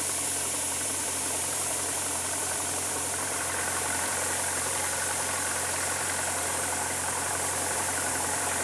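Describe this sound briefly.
Sprinkler irrigation machine running: a steady mechanical drone like an idling engine, with a constant hiss over it.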